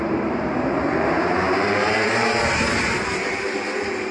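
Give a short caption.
Superbike racing motorcycle engines revving high and accelerating away from a race start. The pitch climbs in several sweeps, dropping back at each gear change.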